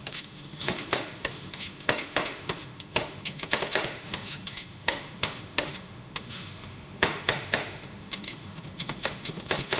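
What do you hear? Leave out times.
Metal spatulas chopping and tapping fast on a frozen metal ice-cream plate, mashing cookie pieces into the cream.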